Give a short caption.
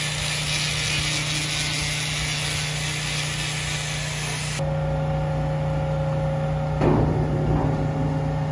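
Crane engine running steadily with a low hum.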